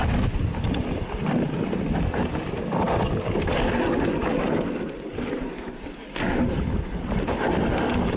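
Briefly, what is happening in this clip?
Mountain bike riding down a rocky dirt trail: tyres rolling and crunching over dirt and rock, with frequent sharp knocks and rattles from the bike over bumps.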